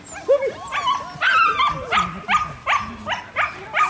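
Husky puppies yipping: a string of short, high-pitched yips, about two or three a second.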